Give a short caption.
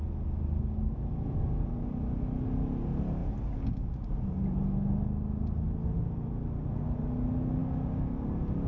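2005 Ford Mustang GT's 4.6-litre V8 heard from inside the cabin, accelerating: the engine note rises in pitch several times, each rise breaking off and picking up lower as it pulls through the gears of the manual gearbox.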